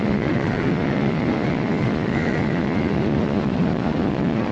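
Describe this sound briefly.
Steady outdoor ambience: an even rushing noise with no clear single source.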